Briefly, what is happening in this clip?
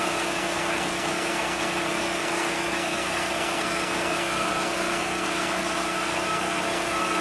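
Fire engine's engine running steadily at idle, a constant hum with steady tones.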